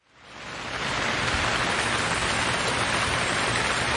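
A steady rush of hiss like rain, fading in over about the first second and holding level.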